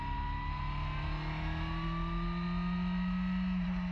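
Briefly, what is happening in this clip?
Honda sportbike engine running hard at track speed.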